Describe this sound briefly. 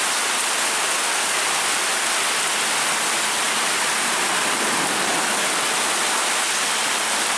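Heavy tropical downpour in a thunderstorm: a dense, steady hiss of rain pouring onto the road and the buses.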